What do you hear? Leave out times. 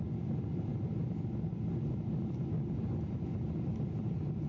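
Steady cabin noise inside a Boeing 747-8 on approach with flaps extended: an even, deep rush of airflow and engine noise that holds constant throughout.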